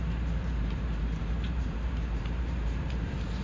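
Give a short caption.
Union Pacific diesel locomotives leading a heavy freight work train at slow speed, with a steady deep engine rumble.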